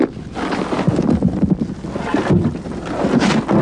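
Shovelfuls of dirt and clods dropping into a grave and landing on a small casket lid, in several irregular bursts; the loudest come about two and a half and three and a half seconds in.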